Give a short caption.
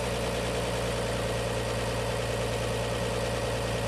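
1966 Farmall 656 tractor's International 4.3-litre six-cylinder gas engine running steadily.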